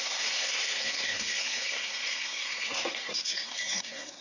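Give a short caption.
A pot of vegetable pulao cooking: a steady sizzle-like hiss as onions, vegetables, spices and rice are stirred with a wooden spatula, with short knocks of the spatula against the pot.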